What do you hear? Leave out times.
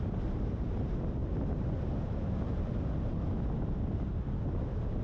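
Steady wind and road noise from a car being driven, with wind rushing over the microphone as a constant low rumble.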